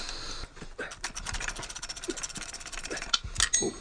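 Hand ratchet clicking rapidly and evenly while a bolt is backed out of the outboard's gearcase, then a few sharp metal clinks near the end.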